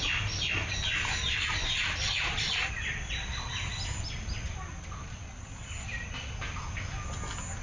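Birds calling: a quick run of falling chirps, several a second, for about the first three seconds, then a few shorter, higher notes that fade out.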